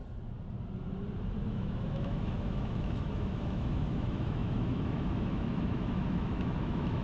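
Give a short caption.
Proto-Vest car wash dryers blowing, heard from inside the car: a loud, steady rush of air with a faint steady whine.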